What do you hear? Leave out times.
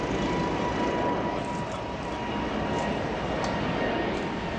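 Boeing 747-8F's four GEnx jet engines at takeoff thrust during climb-out: a steady jet engine rush that grows a little louder.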